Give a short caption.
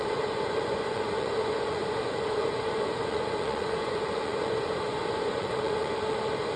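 Manicure dust-extractor fan running steadily with a constant motor hum and airflow hiss.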